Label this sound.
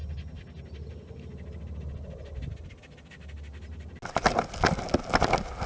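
harness camera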